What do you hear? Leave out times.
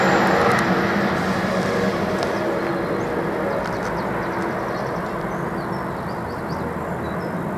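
London Northwestern Railway Class 350 Desiro electric multiple unit running away along the main line.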